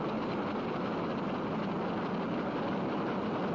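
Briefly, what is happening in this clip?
Train crossing a steel viaduct.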